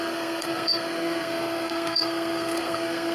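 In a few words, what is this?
car stereo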